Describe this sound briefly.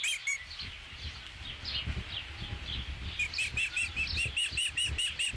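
Ospreys calling.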